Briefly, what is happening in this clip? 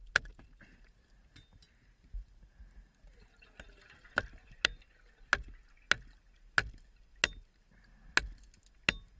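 Hard knocks on the sunken ship's metal structure, heard underwater.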